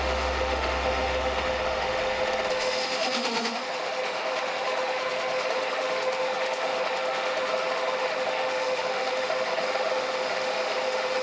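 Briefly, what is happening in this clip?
Metal lathe running with a steady whine while the cutting tool scrapes the spinning metal workpiece.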